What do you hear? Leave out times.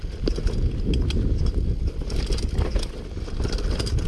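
Mountain bike descending a dirt singletrack: rumble of the tyres and wind buffeting the microphone, with scattered clicks and rattles from the bike over the rough ground.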